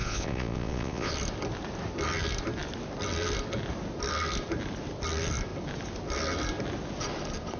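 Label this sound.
ratchet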